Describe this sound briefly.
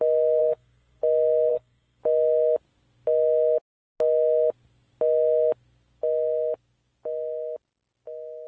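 Telephone busy signal.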